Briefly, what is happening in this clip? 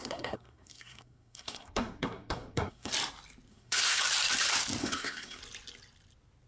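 Cocktail being made in a stainless steel shaker tin: scattered clinks and knocks as ingredients go in and liquid is poured.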